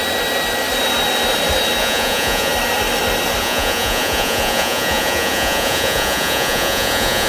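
Hand-held hair dryer blowing steadily, a rush of air with a steady high whine, heating the hot glue on dent-puller tabs to soften it for scraping off.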